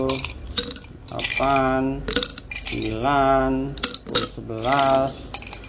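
Ice cubes dropped one at a time into a tall glass bottle, clinking and knocking against the glass. Four times, a short pitched tone with a rising start comes with a drop and is louder than the clinks.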